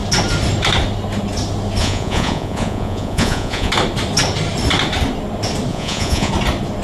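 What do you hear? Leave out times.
Switch endurance test bench with three fixtures mechanically flipping wall switches over and over.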